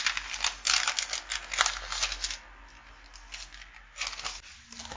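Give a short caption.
A thin paper fortune slip being handled and folded.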